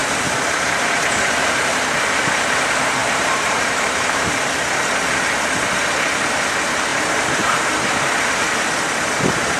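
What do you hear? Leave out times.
A freight train of empty intermodal flatcars rolling past with a steady rumble, broken a few times by short clusters of wheel clatter and clanks.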